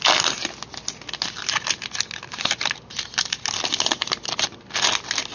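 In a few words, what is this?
card pack wrapper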